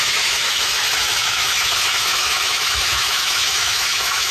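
Fresh curry leaves sizzling in hot oil in a kadai, with mustard seeds and cumin already in: a tadka being tempered. A steady, loud hiss that eases slightly toward the end.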